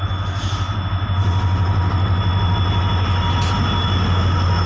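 Freight train passing on the next track: the locomotive's steady low drone with a thin, steady high whine over it, growing louder as the train comes alongside.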